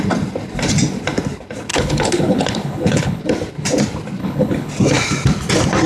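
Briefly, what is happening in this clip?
Scattered, irregular light clicks, taps and rustling of hands handling a laptop, its keyboard and cables at close range.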